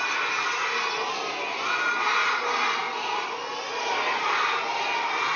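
Many young children's voices shouting and cheering together as a crowd, loud and continuous.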